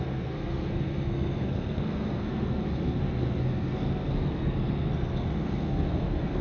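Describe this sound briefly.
A car driving, heard from inside the cabin.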